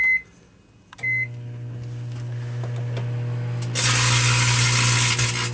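Microwave oven keypad beeping twice, then the oven starting with a steady hum. About three and a half seconds in, a loud crackling hiss from the chip bag shrinking inside takes over for about two seconds.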